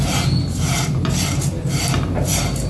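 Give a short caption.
Silicone spatula stirring dry flattened rice flakes with almonds and cashews in a nonstick pan: the flakes rustle and scrape against the pan in repeated strokes as they are dry-roasted.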